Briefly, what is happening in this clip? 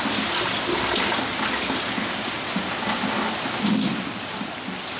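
Steady rain falling on wet paved tiles and potted plants, an even, unbroken patter.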